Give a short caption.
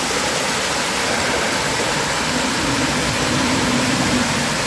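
A small mountain stream running in little cascades over rocks, a steady rush and splash of water.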